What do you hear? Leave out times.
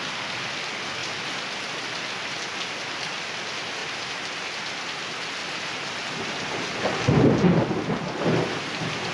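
Steady rain hissing down.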